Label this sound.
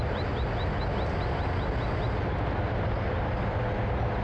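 ambient noise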